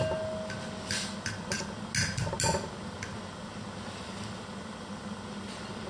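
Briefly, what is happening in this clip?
Metal fork clinking and scraping against a ceramic bowl while mashing.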